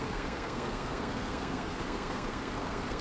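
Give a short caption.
Steady rain falling, an even, unbroken hiss with no pauses or changes in strength.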